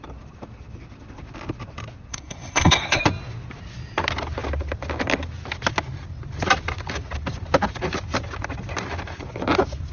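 Sharp metallic clicks and clinks of hand tools and scooter body parts being handled, loudest in a quick cluster about three seconds in. Then a soft rustle with scattered taps as hands work over the rubber floor mat.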